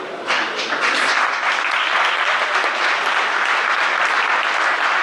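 Audience applauding, a dense patter of clapping that starts about half a second in and eases off near the end.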